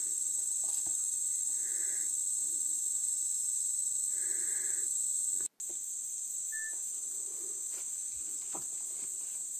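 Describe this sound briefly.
Steady high-pitched drone of rainforest insects, with faint soft steps along a dirt track.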